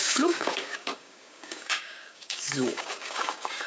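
A clear plastic ruler and a sheet of paper being handled on a cutting mat: rustling with a few sharp clicks and taps, the loudest about two seconds in. A brief murmur of voice comes near the middle.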